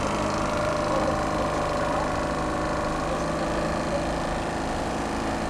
narrow street, train stops 1m from the table on the sidewalk, engine sound